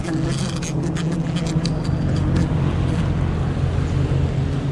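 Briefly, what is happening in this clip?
A swarm of wild honeybees buzzing in a steady, low drone around their open comb as it is smoked with a torch.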